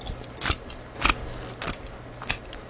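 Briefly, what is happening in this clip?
Close-miked eating sounds of gummy candy being bitten and chewed: a dense run of sticky, wet clicks.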